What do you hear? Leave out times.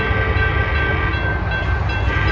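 Approaching Altamont Commuter Express train's horn sounding two long chord blasts for the crossing.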